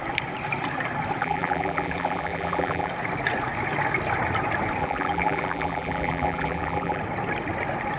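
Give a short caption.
Muffled underwater ambience picked up through a diving camera's waterproof housing.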